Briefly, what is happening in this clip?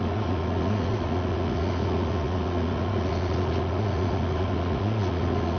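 A steady low mechanical hum, with faint light scratches of a mechanical pencil sketching on paper over a light pad.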